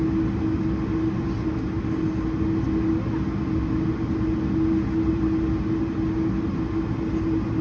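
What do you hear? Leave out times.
Steady cabin noise inside an Airbus A220-100 with its engines running.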